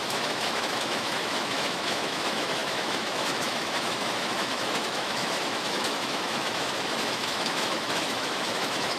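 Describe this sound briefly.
Rain falling steadily, an even hiss with no breaks or single events.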